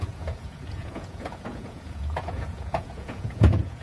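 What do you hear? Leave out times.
Banana slices deep-frying in hot oil in a wok, sizzling with scattered pops and crackles.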